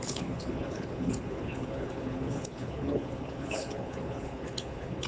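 Mouth noises of a man chewing grilled chicken: scattered small wet clicks and smacks, fairly faint.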